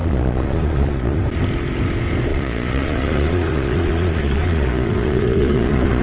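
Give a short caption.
Motorcycle engine running while riding a dirt track.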